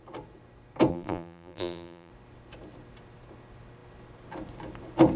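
Scattered light clicks and taps of hands working thin low-voltage wires into the screw terminal strip of a furnace control board: a few about a second in, and a denser run near the end.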